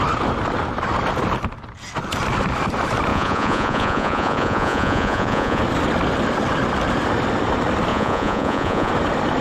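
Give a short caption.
Gravel crunching and rattling under a radio-controlled car's tyres, mixed with wind rushing over its onboard microphone: a steady, loud noise.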